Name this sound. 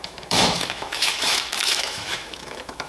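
router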